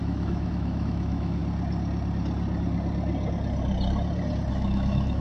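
Backhoe loader's diesel engine running steadily, with an even, unchanging drone.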